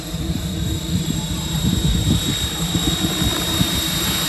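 Align T-REX 500 electric RC helicopter flying overhead on a 4-cell battery, giving a steady high whine over the rotor noise. Gusty wind buffets the microphone underneath.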